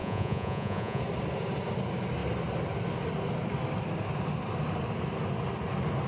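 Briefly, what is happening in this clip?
Turbine engine of a PAC 750XL jump plane running on the ground: a steady high whine over a loud, even rush of propeller and exhaust noise.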